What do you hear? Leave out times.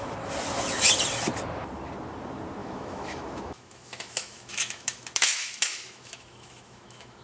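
Sharp, irregular clicks and snaps of a small hand tool prying apart the metal headrail of a mini-blind.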